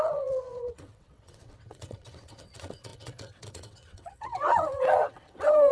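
Beagles howling and yelping: one long falling howl at the start, then a burst of overlapping howls and yips near the end. Scattered clicks and knocks sound in between.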